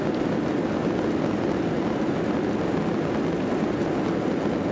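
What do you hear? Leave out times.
Airbus A320 cabin noise heard from a window seat as the jet rolls along the ground: a loud, steady rumble of engines and rolling wheels that holds level throughout.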